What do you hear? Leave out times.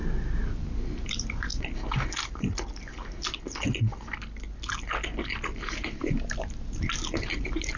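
Close-miked chewing and mouth sounds of a person eating ribbon pasta in meat sauce.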